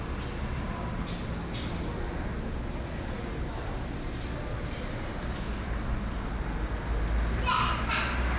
Gongqian Rd., Gongguan Township - In front of the temple
traffic sound, In front of the temple, Small village, Binaural recordings, Sony PCM D100+ Soundman OKM II